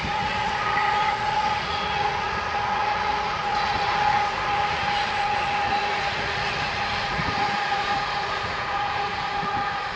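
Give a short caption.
Long Canadian Pacific freight train rolling by at a distance.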